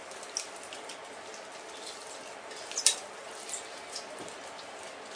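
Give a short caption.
Sausages sizzling and crackling in a nonstick frying pan.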